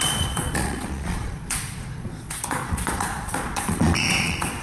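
Table tennis ball being struck hard in a fast rally, mostly backhands: a quick succession of sharp clicks of the celluloid-type ball on rubber bat and table, with a brief rushing noise near the end.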